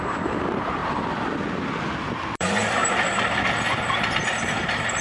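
Diesel earthmoving machinery on a railway trackbed construction site: a dense, steady rushing machine noise, then an abrupt cut about two and a half seconds in to the steady drone of a bulldozer and dump truck engine.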